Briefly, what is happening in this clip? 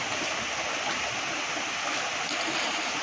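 Steady rushing of a shallow, rocky stream, an even water hiss with no speech.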